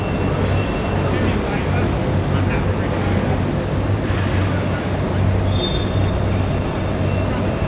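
Heavy goods lorry's diesel engine running at idle, a steady low rumble, with faint voices in the background.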